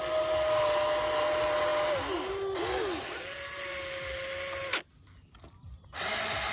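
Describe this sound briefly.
Huina RC excavator's small electric motors and gearboxes whining as the boom, bucket and tracks are driven. The whine starts and stops abruptly in short runs, and its pitch rises and falls as each control is worked.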